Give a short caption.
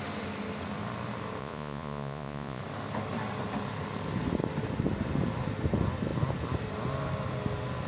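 Hitachi hydraulic excavator's diesel engine running steadily under load while it swings the boom and digs with its bucket, the pitch shifting as the hydraulics work.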